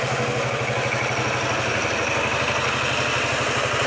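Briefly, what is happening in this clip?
KAMCO two-wheel power tiller's single-cylinder diesel engine running steadily as the tiller drives along.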